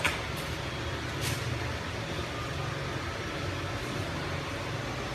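Steady low hum, with two short clicks in the first second and a half.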